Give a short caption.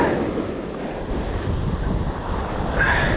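Surf breaking and washing up the sand.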